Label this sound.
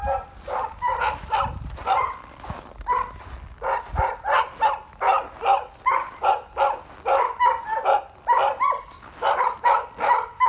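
dog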